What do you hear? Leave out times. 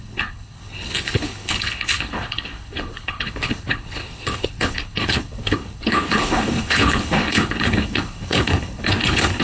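Small metallic clicks, clinks and scraping of screws and a hand screwdriver working on a floor fan's metal cross base and pole.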